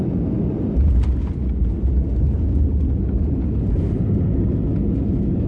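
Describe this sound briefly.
Airbus A320 cabin noise on final approach: a steady roar of engines and airflow.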